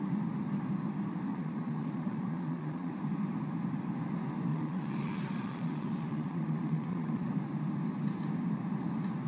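Steady low rumble of an ice-rink arena's ambience, with a brief higher hiss near the middle and a few faint clicks near the end.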